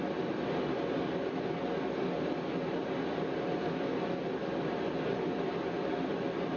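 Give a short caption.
Forge running in the workshop: a constant, steady rushing noise with a faint hum, unchanging throughout.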